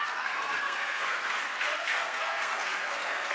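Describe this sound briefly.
Live audience applauding steadily, the reaction to the punchline of a told joke.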